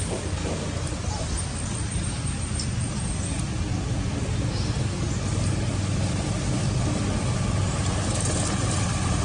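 Low rumble of a motor vehicle engine running nearby, growing gradually louder, with a faint engine hum coming in over the second half.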